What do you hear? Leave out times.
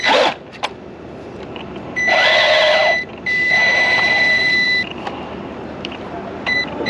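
Electric motor and gear drivetrain of a Tamiya Avante Black Special RC buggy whining in about six short throttle bursts, a steady high whine over a gritty gear noise, as the car is blipped in place. The rear wheels get little drive, which the owner puts down to a failed rear ball diff.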